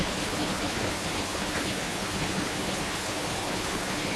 Fontoy, France - Havange schaft
Very busy and noisy ambience below the Havange schaft. The pumps are turning hard and there's a powerful downfall of water.